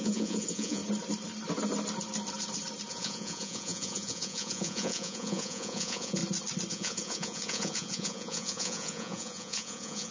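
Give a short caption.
Knife working on a large snapper on a cutting board: a long run of rapid small clicks and scrapes.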